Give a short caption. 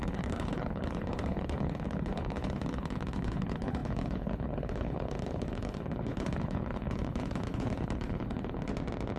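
Space Shuttle Discovery's solid rocket boosters and three main engines firing during launch: a loud, continuous low rumble full of dense crackle.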